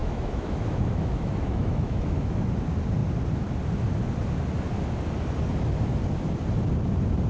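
Wind buffeting the microphone over the steady rush of ocean surf breaking on a sandy beach.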